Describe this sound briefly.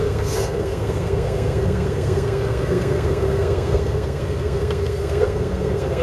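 Jeep engine and drivetrain running steadily at low speed, heard from inside the cab while crawling along a dirt trail.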